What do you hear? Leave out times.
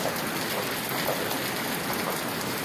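Steady rain falling, an even wash of noise with scattered individual drop hits.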